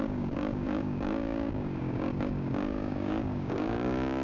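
Engine and loud aftermarket exhaust of a modified 175cc Yamaha Mio Sporty scooter under way at road speed. The engine note wavers with the throttle, dips briefly near the end, then climbs again and holds.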